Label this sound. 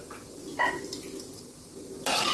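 dishes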